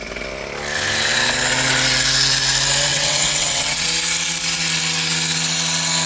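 Vibracoring rig: a motor-driven vibrator clamped to the top of a metal core tube starts about half a second in, winds up in pitch for a few seconds, then runs steadily as it shakes the tube down into swamp sediment to take a core.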